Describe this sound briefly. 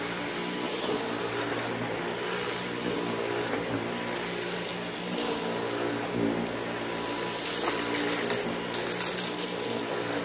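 Dyson V8 cordless stick vacuum running steadily with its powered cleaner head on a rug: a constant motor hum under a thin high whine. A few sharp clicks and crunches of debris being sucked up break in now and then.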